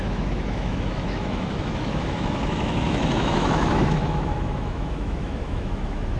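Busy city street traffic heard from a moving bicycle: a steady wash of engines and street noise, swelling about three seconds in as the bike passes close beside a tour bus.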